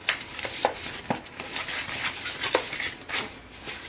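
Thin card box flaps being folded and pressed into place by hand: rustling and rubbing of card against card and the cutting mat, with several sharp crackles as the creased board bends.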